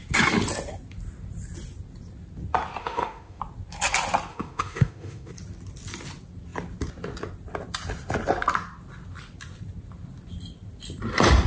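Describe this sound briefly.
Small plastic cases and pots handled and tipped over a glass dish, with glitter and sequins falling onto slime.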